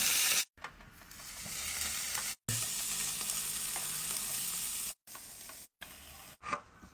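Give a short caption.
Food sizzling on a hot electric grill grate.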